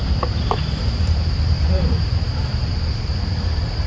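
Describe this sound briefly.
Insects keeping up a steady high-pitched drone over a low rumble.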